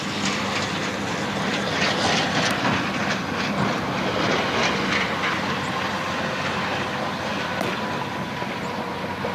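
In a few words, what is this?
baseball mitt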